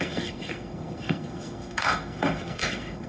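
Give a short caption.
About six light knocks and clicks from a plastic mixing bowl and an aluminium foil pie pan being handled as canned peach slices are laid into the pan.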